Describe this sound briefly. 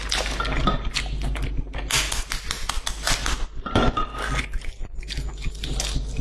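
Eggshells crackling and clicking as boiled eggs are peeled by hand, mixed with biting and chewing of egg. The crackles come in quick, irregular runs throughout, over a steady low hum.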